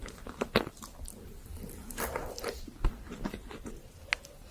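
Close-miked ASMR eating of chocolate cake: chewing, with a few sharp crunchy bites, the clearest about a second in and about three seconds in.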